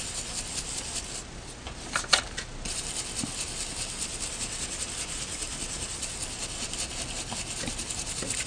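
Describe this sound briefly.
A round blending brush rubbing ink through a plastic stencil onto cardstock in rapid strokes, giving a steady soft brushing hiss.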